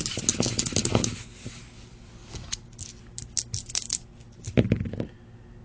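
Computer keyboard keys clicking, then a pair of dice clattering as they are rolled onto a desk mat, with a short burst of clatter about four and a half seconds in.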